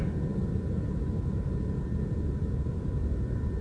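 Room tone between spoken lines: a steady low rumble with a faint thin high tone above it and no distinct events.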